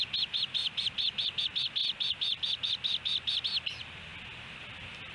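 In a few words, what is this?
osprey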